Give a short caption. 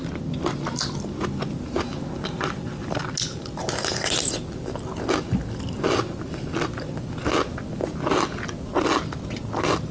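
A person biting and chewing a crunchy cucumber.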